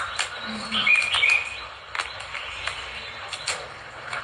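Small birds chirping in short, high notes, a cluster of them about a second in and more near the end, with scattered sharp clicks in between.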